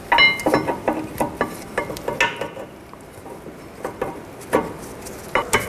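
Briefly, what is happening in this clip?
Irregular metallic clicks and clinks as new brake pads are pushed and seated into the caliper bracket's pad clips on a rear disc brake.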